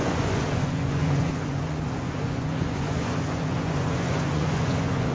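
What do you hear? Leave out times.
Sightseeing boat's engine running steadily with a low hum, under wind noise on the microphone and the wash of the water.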